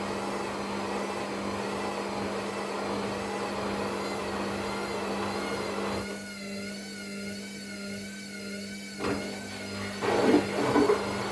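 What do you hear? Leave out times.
Hisense front-loading washing machine on its spin cycle: the motor and drum run with a steady, slightly wavering whine over a low hum.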